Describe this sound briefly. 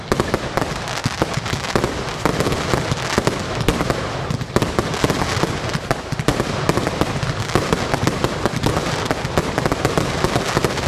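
Consumer fireworks finale firing.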